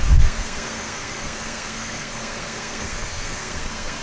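Electric room fan running on high: a steady hiss with a faint hum. A couple of soft low bumps come through, one just after the start and another about three seconds in.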